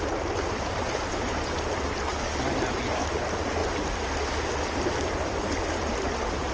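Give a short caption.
Steady rush of a fast, shallow river current running over riffles and around wading legs.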